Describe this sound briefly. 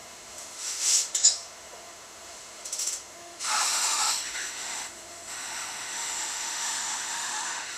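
A metal trimming tool scrapes wet clay at the base of a bowl on a spinning electric pottery wheel. It comes in repeated rasping spells.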